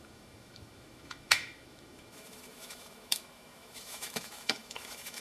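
Sharp plastic clicks and light handling noise as parts of a Toyota Corolla turn signal switch assembly are fitted back together. The loudest click comes about one and a half seconds in, another a couple of seconds later, then a few smaller clicks with some rustling near the end.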